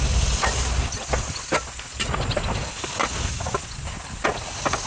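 Irregular sharp knocks and clunks, about seven of them, the loudest in a quick cluster near the end, as a heavy log is shifted and pushed into place on a portable sawmill's steel bed.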